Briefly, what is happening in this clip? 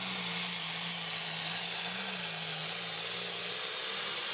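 John Deere Limited Pro Stock pulling tractor's turbocharged diesel engine running flat out under the load of the sled, its pitch wavering slightly as it pulls.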